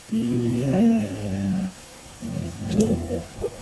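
A dog growling low: two drawn-out growls, the first about a second and a half long, the second shorter and starting about halfway through.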